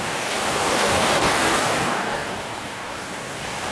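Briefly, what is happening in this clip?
Ocean surf: waves breaking and washing up the shore one after another.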